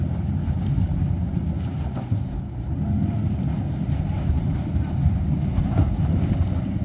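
Outboard motor of a small motorboat running steadily, churning water at the stern as the boat is pushed off its launching trailer, with wind on the microphone.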